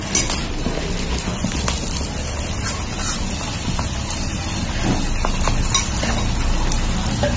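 Miniature puri deep-frying in hot oil in a tiny steel kadai over a wood fire: a faint steady sizzle, with a few sharp clicks as the slotted spoon works in the pan, the loudest about six seconds in.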